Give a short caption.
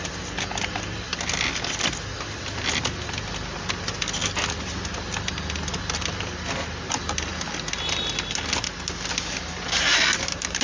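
Plastic centre-console trim of a Land Rover being pried and worked loose by hand.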